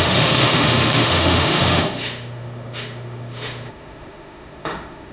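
MIG welding arc crackling and sputtering steadily on a steel pipe joint for about two and a half seconds, then stopping. A few short clicks follow, and a low steady hum cuts off about three and a half seconds in.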